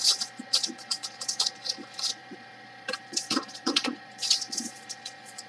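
Small plastic bags of diamond-painting drills crinkling and being snipped open with scissors: a scatter of light crackles and clicks, thickest in the first half-second.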